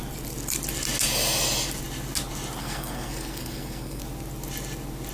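Shell of a boiled shrimp being cracked and peeled by hand: a few small sharp clicks and a brief crinkly rustle of shell around half a second in, another click a little later, over a steady low hum.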